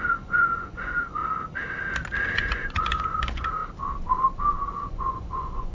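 Someone whistling a short tune of about a dozen notes, pitch stepping down in the second half, with a quick burst of computer keyboard typing in the middle.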